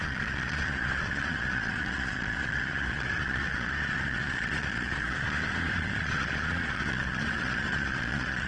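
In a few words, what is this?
motorcycle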